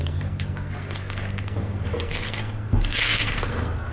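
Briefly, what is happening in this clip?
Foil trading-card pack wrappers crinkling and cards being handled, with scattered crackles and a few sharp clicks.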